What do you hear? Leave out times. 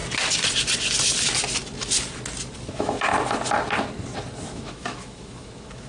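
Tarot cards being shuffled and handled.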